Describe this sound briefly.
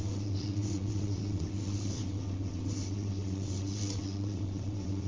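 A cloth rubbing and wiping over the wooden body of a sopranino ukulele, in uneven scratchy strokes, over a steady low hum from a running ceiling fan.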